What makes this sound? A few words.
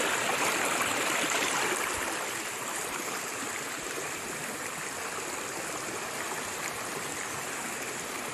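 stream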